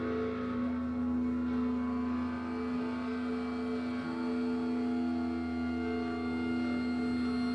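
Live noise rock: distorted electric guitars holding a loud, steady drone of sustained tones, with no clear beat.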